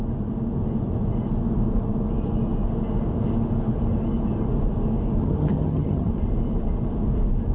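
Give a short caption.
Car being driven: steady low road and engine noise heard from inside the moving car, with tyre rumble filling the low end.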